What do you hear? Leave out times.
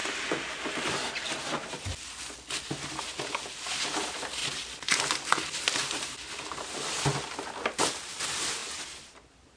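Cardboard shipping box being cut open and unpacked by hand: packing tape slit and torn, cardboard flaps scraping and packaging rustling, in dense crackling bursts.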